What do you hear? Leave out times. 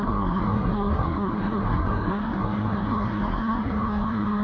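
Snowmobile engine running at a steady high speed.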